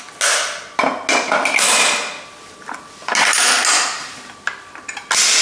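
Metal clacks and clicks from handling a PPSh-41 replica submachine gun while its drum magazine is fitted into the magazine well: several sharp clacks in two clusters, each ringing briefly, then a single hard clack near the end.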